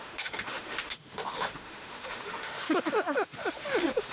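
Water splashing and knocking at the boat's side as a hooked fish is brought to a landing net, with short excited cries in the last second and a half.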